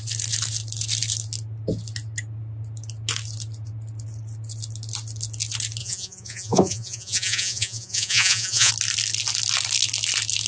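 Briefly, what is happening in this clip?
Plastic cone bags of water beads crinkling in the hands, and water beads pouring out of a cut bag onto a bowl full of beads.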